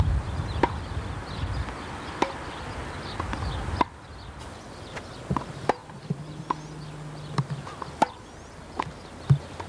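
Tennis rally: sharp pops of a tennis ball struck by rackets and bouncing on the court, coming irregularly about every half second to second and a half.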